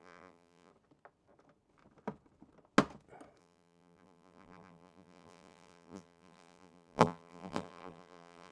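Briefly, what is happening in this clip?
Plastic retaining clips of an all-in-one PC's back cover snapping free as a plastic pry tool is worked along the case seam. Several sharp clicks.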